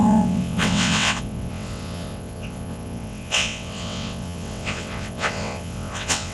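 Handling noise from a phone being held and moved: sharp clicks and knocks as fingers bump it. The loudest comes just under a second in and another at about three and a half seconds, with softer taps after.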